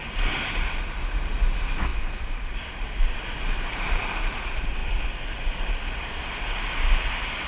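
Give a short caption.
Surf washing over a shallow rock reef, swelling and receding in waves, with wind buffeting the microphone in irregular low thumps.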